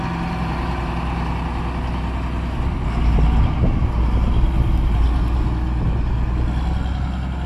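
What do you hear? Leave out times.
John Deere 4955 tractor's six-cylinder turbo diesel running steadily as the tractor is driven, its note changing a few times with throttle and load.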